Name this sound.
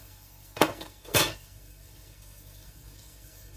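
pots and pans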